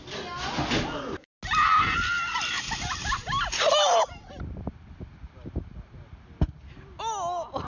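Young women screaming and shouting for about two and a half seconds after a brief cut, then a quieter low rumble with scattered knocks and one sharp knock near the end.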